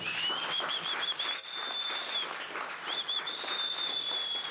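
Audience applauding at the end of a talk. Over the clapping, a high whistle sounds twice, each time starting with a few quick warbles and then held steady.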